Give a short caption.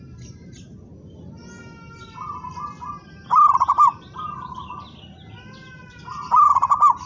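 Zebra dove (perkutut) cooing.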